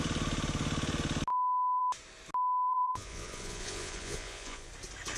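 A KTM EXC-F 350 single-cylinder four-stroke enduro engine running steadily, cut about one and a half seconds in by two short edited-in censor bleeps, single steady beep tones with the rest of the sound muted around them. After the second bleep the engine carries on, quieter and less even.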